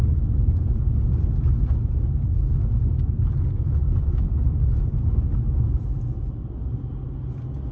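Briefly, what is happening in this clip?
Car driving on the road.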